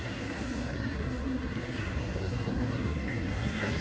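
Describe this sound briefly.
Double-stack intermodal freight cars rolling past, their wheels running on the rails in a steady rumble.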